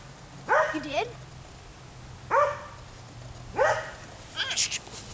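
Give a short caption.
Five loud, high vocal yelps. The first is longer and wavers in pitch, and the four short ones that follow each fall in pitch.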